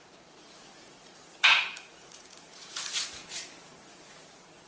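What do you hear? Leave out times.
Knife chopping green onions on a plastic cutting board.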